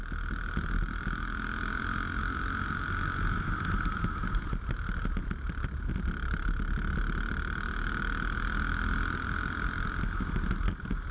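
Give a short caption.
Single-cylinder racing kart engine running hard, heard onboard from the driver's seat, its strong steady note easing off briefly several times before picking up again.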